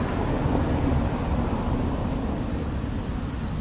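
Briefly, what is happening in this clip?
Insects chirping steadily in a summer field, with a low rumble of wind noise underneath.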